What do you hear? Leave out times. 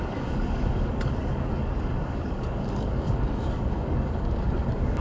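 Steady road and engine noise of a car being driven.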